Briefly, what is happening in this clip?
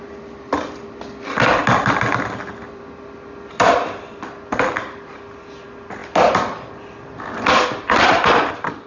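Skateboard clattering on a concrete floor: the wooden deck and wheels slapping down again and again as kickflips are tried, in a series of sharp knocks.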